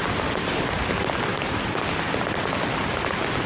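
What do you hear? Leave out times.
Light rain pattering on water and grass: a steady hiss dotted with many separate drop ticks.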